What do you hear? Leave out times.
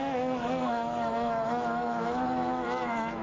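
Speedboat engine running steadily under power.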